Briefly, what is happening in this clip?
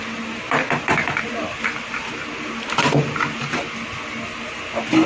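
Scattered light knocks and clicks of a cup and a metal sieve being handled while flour is added.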